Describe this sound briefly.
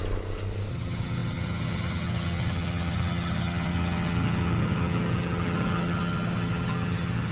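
Case IH tractor's diesel engine working steadily under load as it pulls a field cultivator through dry soil.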